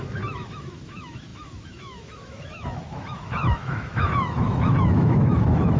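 A flock of birds calling, many short calls overlapping one another, with a low rumble swelling in over the last second or two.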